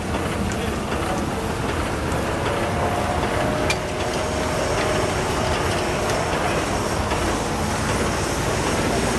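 Russell steam traction engine running, its flywheel and gearing turning with a steady, fast mechanical clatter.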